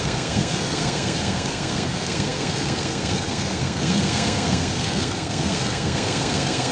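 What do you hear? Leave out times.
Very heavy rain pounding on a car's roof and windshield, heard from inside the cabin as a loud, steady rush over the car's running noise.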